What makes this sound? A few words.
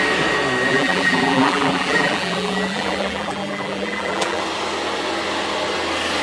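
vacuum cleaner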